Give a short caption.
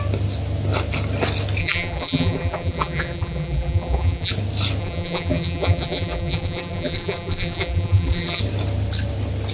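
A person chewing and eating food by hand.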